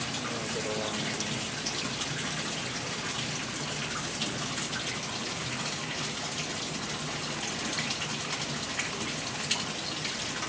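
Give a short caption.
Water running steadily into a live seafood holding tank: an even rush, with a few faint clicks.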